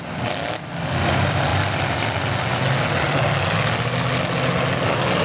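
Several demolition derby cars' engines running together in a loud, steady mass of engine noise, dipping briefly twice in the first second.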